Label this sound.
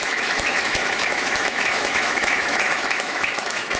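applause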